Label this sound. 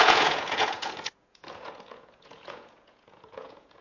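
ice cubes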